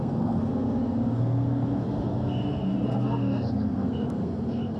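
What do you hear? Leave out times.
Busy city street: crowd voices and road traffic, with a steady low engine hum.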